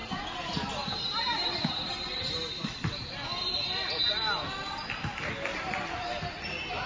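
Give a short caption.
Indoor basketball game on a hardwood court, echoing in a large gym. A basketball bounces on the floor, sneakers give short high squeaks, and players and spectators call out in indistinct voices.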